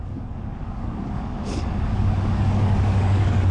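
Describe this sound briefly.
A car driving past on the road.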